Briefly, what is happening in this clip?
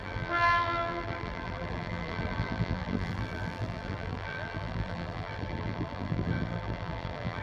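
ALCO DL-535 diesel locomotive running as it hauls a work train past, its engine growing louder as it draws near.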